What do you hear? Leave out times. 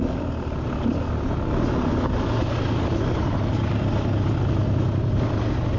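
Dirt bike engine running at a steady, even speed, heard from on board the bike.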